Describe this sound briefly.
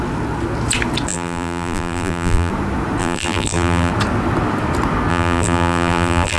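About seven irregular sharp clicks and taps from small objects being handled by hand, over steady background noise with a faint low hum.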